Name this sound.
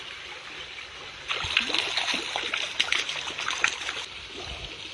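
stream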